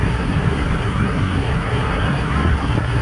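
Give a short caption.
Steady rumble of car engines in slow, packed traffic.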